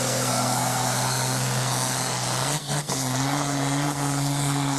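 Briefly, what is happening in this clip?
John Deere 4050 pulling tractor's six-cylinder diesel engine under full power, hauling a weight-transfer sled on its pull.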